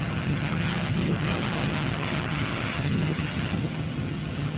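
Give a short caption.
Strong westerly gale buffeting the microphone over the rush of heavy seas against a ship's hull.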